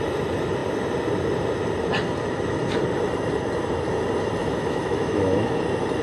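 High-output gas camping burner running on a strong flame with a steady rushing sound, a small pot of ramen boiling hard and bubbling on it. A couple of faint ticks about two and three seconds in.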